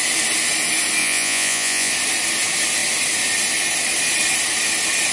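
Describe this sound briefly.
Horizontal band sawmill blade cutting lengthwise through a babul log as the carriage feeds it, a steady, loud, high-pitched saw noise over the hum of the electric drive.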